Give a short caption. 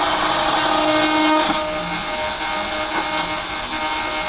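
Electric servos in a P-38 Lightning model's wing whining as they drive the Fowler flaps in. The whine drops to a quieter buzz while they hold.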